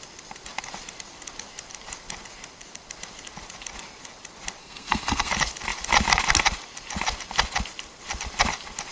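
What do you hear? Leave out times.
Sharp knocks and clattering clicks.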